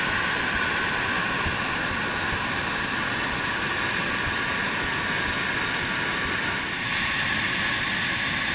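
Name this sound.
waterfall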